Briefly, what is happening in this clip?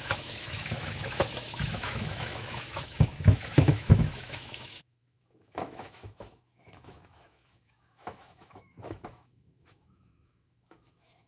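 Wooden spoon clicking and scraping in a glass bowl while chili paste is mixed.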